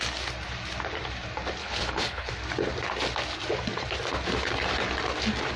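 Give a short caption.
Plastic snack packaging crinkling and crackling as it is handled, in irregular clicks and rustles, over a steady low hum.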